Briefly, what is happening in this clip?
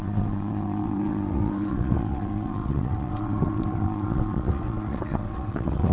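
V12 engine of an International race truck running at a steady pitch on a salt-flat speed run, a steady drone.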